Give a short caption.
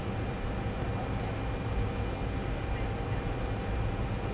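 A parked jet aircraft running: a steady low rumble with thin, unchanging whining tones over it.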